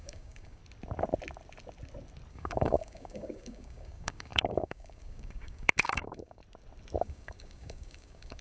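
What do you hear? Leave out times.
Muffled sound of water heard through a camera held just under the sea surface.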